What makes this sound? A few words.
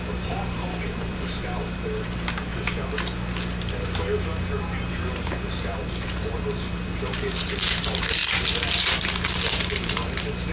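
shrink wrap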